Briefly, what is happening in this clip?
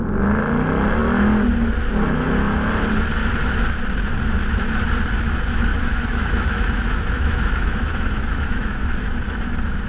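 2014 Ford Mustang GT's 5.0-litre V8 with a straight-piped exhaust pulling away.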